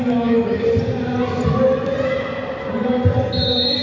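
Voices in a large echoing hall, some held on one pitch like chanting or singing, over irregular dull thumps.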